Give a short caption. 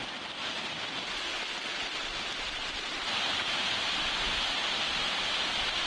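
Mountain stream rushing over rocks.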